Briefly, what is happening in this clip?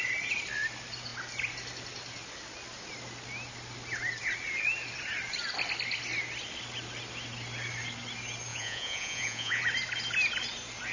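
Birds chirping and warbling intermittently, faint, over a low steady hum.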